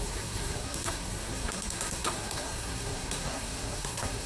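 Irregular clicks of a computer mouse and keyboard, scattered a few to the second, over a steady low hum.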